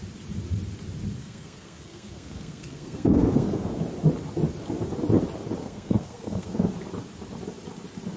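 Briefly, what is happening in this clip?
Steady rain with rolling thunder rumbling.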